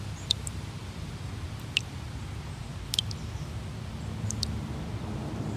St. Elisabeth Kirchhof II, Wollankstraße, Berlin - siren, dripping tap, wind in the trees, birds and airplanes. Although it is relatively quiet in this graveyard, there is literally no place in Soldiner Kiez without aircraft noise from Tegel airport.
[I used the Hi-MD-recorder Sony MZ-NH900 with external microphone Beyerdynamic MCE 82]
St. Elisabeth Kirchhof II, Wollankstraße, Berlin - Sirene, tropfender Wasserhahn, Wind in den Bäumen, Vögel und Flugzeuge. Obwohl es auf dem Friedhof vergleichsweise still ist, gibt es im Soldiner Kiez buchstäblich keinen Ort, der von Fluglärm verschont bleibt.
[Aufgenommen mit Hi-MD-recorder Sony MZ-NH900 und externem Mikrophon Beyerdynamic MCE 82]
13 October, 11:45